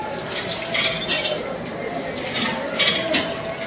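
Clinking and clattering of metal dishes and utensils, several sharp clinks a second at irregular intervals, over a steady low background hubbub.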